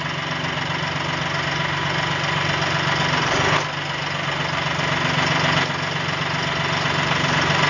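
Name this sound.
tractor engine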